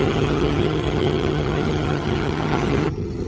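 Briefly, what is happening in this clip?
Road traffic passing close by.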